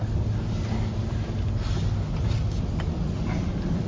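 Steady low hum of a car running at a crawl, heard from inside the cabin, with a faint click about three seconds in.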